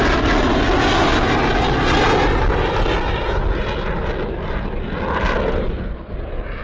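F/A-18 fighter's twin jet engines climbing away after takeoff: loud jet noise with a slowly wavering tone. It fades from about halfway through and loses its high hiss near the end.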